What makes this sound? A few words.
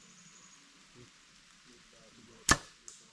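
bow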